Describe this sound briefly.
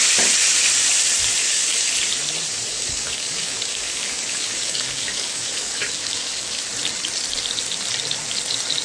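Grill pan of pork intestines (makchang), pork belly and vegetables sizzling.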